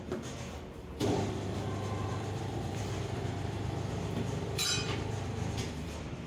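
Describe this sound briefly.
Tyre-changer machine running with a steady hum as a car tyre is worked off a steel wheel rim.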